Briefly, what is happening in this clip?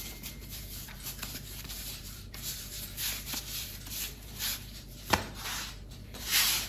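Hands rounding pizza dough into balls on a wooden board: faint rubbing of dough against the wood.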